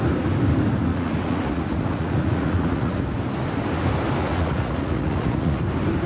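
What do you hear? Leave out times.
Rough sea surging and breaking, with strong wind buffeting the microphone.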